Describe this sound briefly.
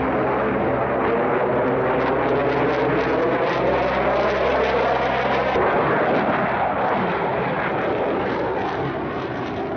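Jet engine noise from a twin-engine Sukhoi fighter jet flying overhead: a loud, steady rush with a sweeping, shifting tone as the aircraft passes.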